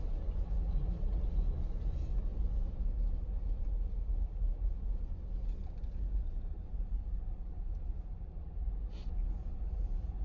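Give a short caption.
Mercedes G550 V8 and its tyres on a packed-snow trail, a steady low rumble heard from inside the cabin while driving slowly.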